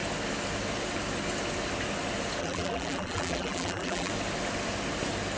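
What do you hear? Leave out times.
Air-driven aquarium sponge filters bubbling steadily in the tank, with a steady low hum underneath.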